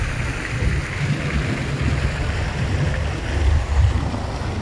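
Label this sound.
wind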